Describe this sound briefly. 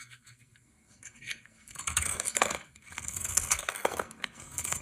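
A knife blade shaving a bar of pink soap, crisp scraping and crackling as curls and flakes break off.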